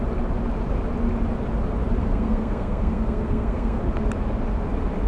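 Steady outdoor background noise with a low, even hum running under it. A single light click sounds about four seconds in, from the plastic spice container being handled.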